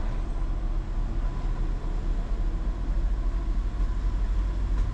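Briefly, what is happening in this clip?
Low, steady rumble of a car driving slowly along inside a Eurotunnel shuttle's enclosed car-carrying wagons.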